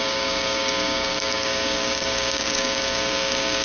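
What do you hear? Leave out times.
VLF natural-radio receiver audio: irregular crackling clicks of sferics, the radio static from distant lightning, over a steady buzz of power-line hum tones.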